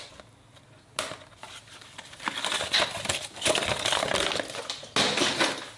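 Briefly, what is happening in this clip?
Shredder's interlocking steel cutter discs chewing through a piece of orange rubbery toy.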